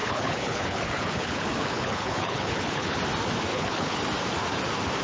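Fountain water splashing steadily into a pool: an even, unbroken rushing hiss.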